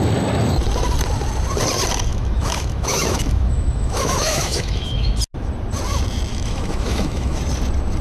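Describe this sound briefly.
RC 4WD Bully II MOA rock crawler's motor-on-axle drivetrain whirring in uneven bursts as it climbs, with its tires scraping and scrabbling on rough stone.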